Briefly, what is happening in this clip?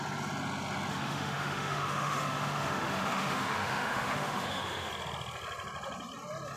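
Ford 4000 tractor engine working under load as it pulls a heavily loaded sugarcane trolley through soft field soil. It grows steadily louder as it comes close, peaks.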